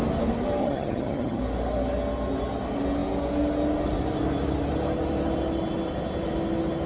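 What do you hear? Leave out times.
Interior of a 2001 Mercedes-Benz O405NH city bus under way: a steady diesel rumble, with a whine from the ZF automatic gearbox and hub-reduction rear axle that rises slowly in pitch as the bus picks up speed.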